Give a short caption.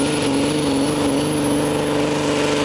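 Pro stock semi truck's diesel engine under full load pulling a sled, held at a steady pitch, with a thin high turbo whistle over it that rises slowly.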